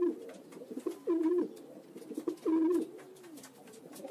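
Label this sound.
pigeon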